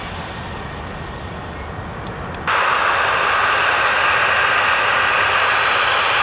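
Jet airliner's engine noise fading as it climbs away, then, about two seconds in, a sudden change to the louder, steady hiss and rumble of a Boeing 737's twin jet engines at low power as it taxis onto the runway.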